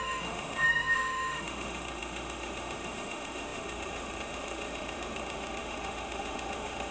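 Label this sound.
crossing bell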